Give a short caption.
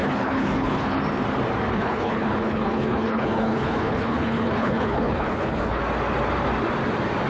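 Steady distant road traffic: a constant rush of noise with engine hums that rise and fade as vehicles pass.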